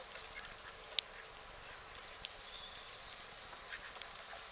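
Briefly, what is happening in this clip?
White domestic ducks calling faintly with short quacks, in several bouts of rapid calls.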